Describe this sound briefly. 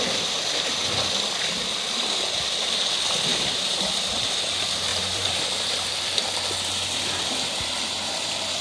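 Steady rush of running water in a polar bear's pool.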